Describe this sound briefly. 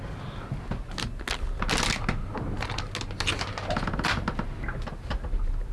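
Scattered clicks, knocks and rustles of things being handled in a small cabin: a lever door handle and door opening, and a plastic sweet packet crinkling.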